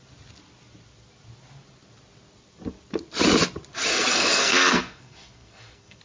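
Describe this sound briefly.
Cordless drill-driver driving screws into a plastic motor housing.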